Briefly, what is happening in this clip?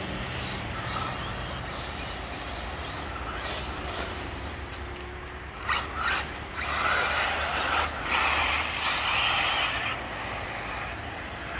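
1/8-scale RC buggies, a Kyosho MP9 nitro and a Hobao electric, running laps on a dirt track. The engine buzz comes and goes as the cars pass, over a steady low rumble.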